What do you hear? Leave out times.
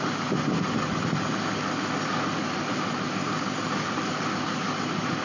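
Truck's diesel engine running steadily while it powers the hydraulic hoist raising the steel end-dump box.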